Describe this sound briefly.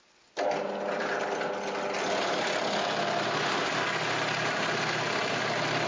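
Drill press running with a spade bit boring through a reclaimed pine block.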